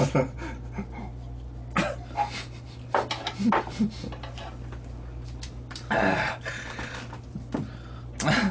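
Scattered short breathy vocal noises, coughs and breaths, during eating and drinking, with two sharp clicks of chopsticks against the grill a little over half a second apart midway through. A low steady hum runs underneath.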